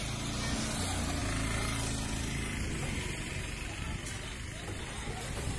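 A motor vehicle's engine running close by, a low steady hum under loud, even noise, with people's voices over it.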